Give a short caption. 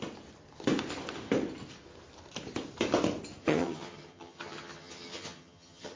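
Hollow plastic ball pit balls rustling and clattering, with irregular light knocks and taps, as a capuchin monkey moves among them.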